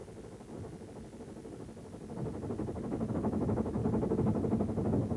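Steam rack locomotive of the Brienz Rothorn Bahn working uphill as it pushes its carriages, with rapid chuffing and running-gear noise that swells about two and a half seconds in as the engine draws near.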